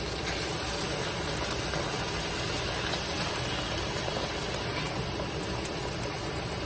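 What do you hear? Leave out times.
Hot water poured steadily from a kettle into a large pot of pelau, splashing onto the cooking rice.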